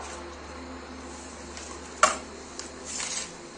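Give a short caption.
Hollow red plastic chick feeder parts being handled and fitted together onto plastic pipe stands: scattered plastic clicks and knocks.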